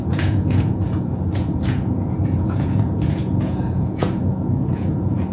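A deck of tarot cards being shuffled by hand: a string of soft, irregular card clicks over a low, steady hum.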